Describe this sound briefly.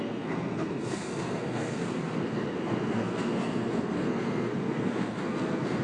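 New York City subway train running past along the station platform: loud, steady noise of steel wheels on the rails, with faint ticks from the wheels crossing rail joints.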